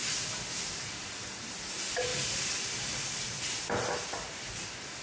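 Milk sizzling in a hot stainless steel pan as it is stirred into sautéed corn and spinach with a wooden spatula. The spatula knocks against the pan twice, about two and four seconds in, each knock leaving a short metallic ring.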